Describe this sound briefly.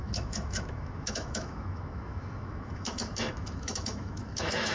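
Ratcheting tie-down strap buckles and their metal hooks clicking and clinking irregularly as the straps are cinched and the bike is secured, with several quick runs of ratchet clicks.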